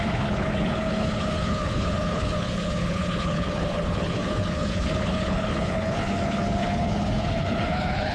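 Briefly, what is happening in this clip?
FPV quadcopter's brushless motors and propellers whining steadily.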